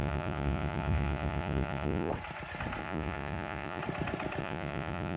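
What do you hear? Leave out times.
Two-wheel walking tractor's single-cylinder diesel engine chugging steadily under load as it pulls a plow through rice-field soil.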